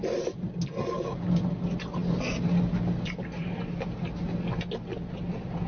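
Close-up slurping of cold soybean-milk noodles, followed by chewing with wet, clicking mouth sounds. A steady low hum runs underneath.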